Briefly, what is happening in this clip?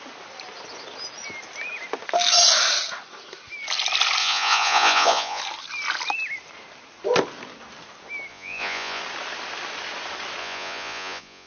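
Liquid being ladled, poured and trickling in a string of separate short sounds with pauses, as rice wine and an herbal brew are scooped from a clay jar and strained through cloth.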